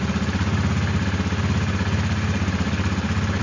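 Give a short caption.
Husqvarna Svartpilen 401's single-cylinder four-stroke engine, on its stock silencer, started up, idling.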